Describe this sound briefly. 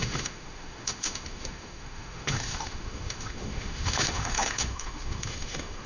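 Fishing boat at sea: a steady low rumble with water lapping at the hull, broken by a few short sharp splashes or knocks.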